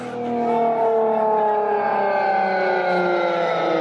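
DJ set playing through a concert PA: a sustained, many-toned sound that glides slowly down in pitch, swelling in over the first second.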